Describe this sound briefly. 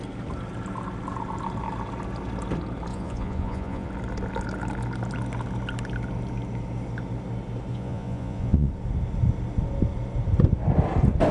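Hoshizaki tea server pouring a stream of green tea into a ceramic mug over a steady machine hum, the pour rising in pitch as the mug fills.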